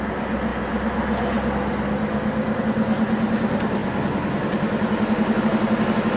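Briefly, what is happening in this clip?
Scania R144L 460's V8 diesel engine pulling steadily on the road, heard from inside the cab as a constant low drone. The note eases off briefly a few times.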